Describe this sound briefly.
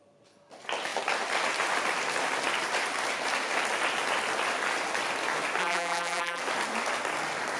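A faint steady tone.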